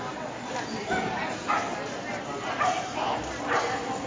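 A dog barking in several short, high yips, over a background of people's chatter.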